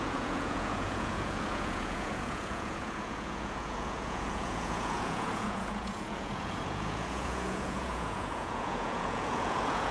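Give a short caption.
Tatra KT4 articulated trams running on street track amid passing car traffic.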